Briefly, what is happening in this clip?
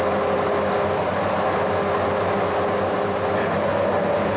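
DART light rail train under way, heard from inside the car: a steady rumble of wheels on the track with a low hum.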